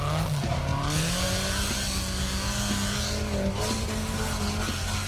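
Off-road buggy engine revving high and held at a steady high pitch as the buggy ploughs through a mud pit, with mud and water splashing.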